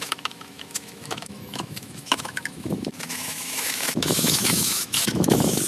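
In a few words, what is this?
drill mixer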